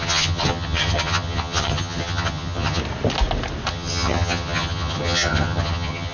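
An irregular string of sharp clicks, knocks and rattles of camping gear being handled.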